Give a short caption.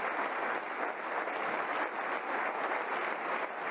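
Many people applauding, a dense, steady clapping that does not let up.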